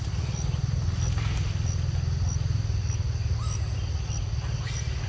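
A steady low rumble with an insect chirping in short high pips about one and a half times a second. A couple of faint crunches come from a young macaque biting into a green fruit.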